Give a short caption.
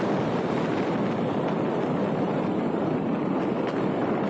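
Steady wind rush buffeting the microphone on a moving Bajaj Pulsar NS200 motorcycle, with its single-cylinder engine running evenly underneath.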